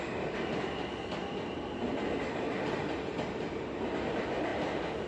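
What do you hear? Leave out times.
R160 subway train pulling out of an underground station, its cars running past close by with a steady, loud rumble of steel wheels on rail and faint clicks over the rail joints.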